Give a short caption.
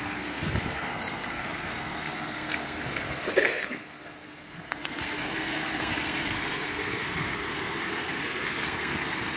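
Heavy truck tractor unit's diesel engine running steadily at low speed while manoeuvring, heard from a distance.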